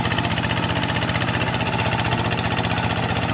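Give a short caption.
Two-wheel paddy tractor's engine running steadily under load while plowing a flooded rice field.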